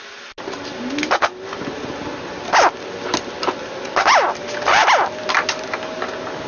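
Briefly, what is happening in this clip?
Hand tools and metal ignition parts being worked on an outboard powerhead: a string of sharp clicks and clatters.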